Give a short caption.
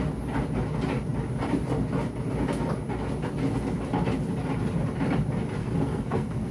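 Electrolux 9 kg tumble dryer running on its denim programme: a steady hum from the turning drum, a continuous patter of small knocks from the tumbling load, and a few sharper clicks.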